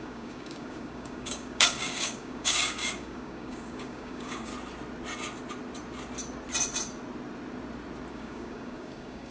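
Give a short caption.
Stainless steel mixing bowl clinking and scraping as cookie dough is scooped out of it: several short, separate clinks.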